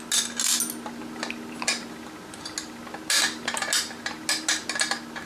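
Light metallic clicks and clinks at uneven intervals as the screws of a ceiling fan's metal mounting collar are turned out by hand and the collar is handled, over a faint steady hum.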